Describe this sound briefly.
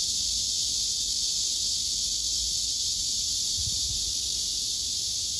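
Cicadas singing in chorus: a dense, steady, high-pitched buzz without breaks.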